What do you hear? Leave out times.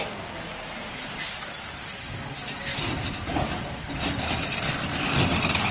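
Peterbilt 520 garbage truck with a McNeilus ZR rear-loader body working its route. Its diesel engine runs and pulls the truck away, with air brakes hissing and scattered metallic clanks.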